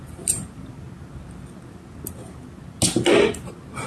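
Plastic knitting needles working fabric-strip yarn: a faint click about half a second in and a brief, louder scraping rustle near the end.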